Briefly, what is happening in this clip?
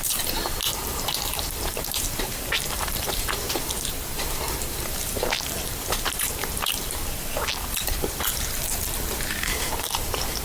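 A person chewing a mouthful of rice and curry, with frequent sharp wet mouth clicks and smacks, over a low steady hum.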